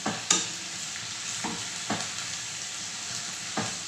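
Cabbage and mixed vegetables sizzling in a frying pan as a wooden spatula stirs them, with a steady frying hiss. The spatula scrapes and knocks against the pan about five times.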